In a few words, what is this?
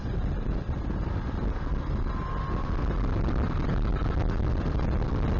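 motorcycle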